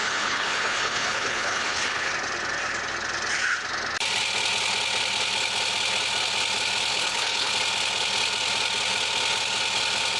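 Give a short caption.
Scania R620's V8 engine idling through a straight-pipe exhaust, running steadily.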